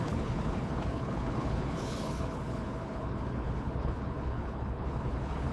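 Cabin noise inside a 2010 Volkswagen Beetle on the move: a steady low road and engine rumble, with a brief rustle about one and a half seconds in.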